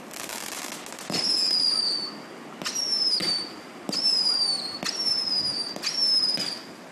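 Fireworks going off in quick succession: a short burst of crackling, then about eight sharp bangs, most of them followed by a high whistle that falls slightly in pitch for under a second.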